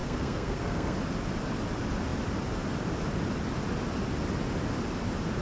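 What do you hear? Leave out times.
Rushing water of a torrent: a steady, even noise that does not change.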